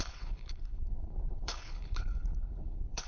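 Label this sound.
pistol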